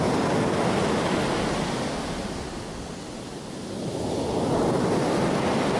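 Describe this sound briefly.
Surf breaking and washing up on a pebble beach.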